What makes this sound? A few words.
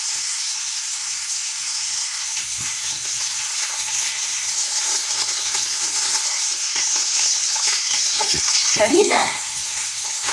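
frying food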